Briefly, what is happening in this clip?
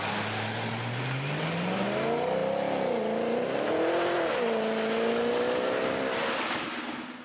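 BMW M3 GTS's 4.4-litre V8 accelerating hard on wet tarmac.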